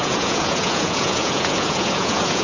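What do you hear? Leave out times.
Rain falling steadily, an even hiss of many drops with no thunder.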